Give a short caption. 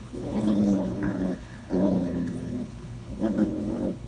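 Five-week-old basset hound puppy growling, about four short low growls one after another.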